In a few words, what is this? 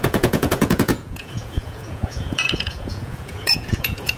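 power tool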